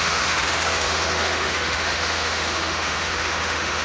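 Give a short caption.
Concrete mixer truck's engine running steadily while its drum turns to discharge concrete down the chute.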